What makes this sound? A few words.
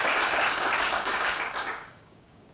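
applause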